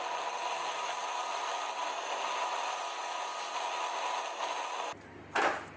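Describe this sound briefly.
Workshop tool sounds in three parts.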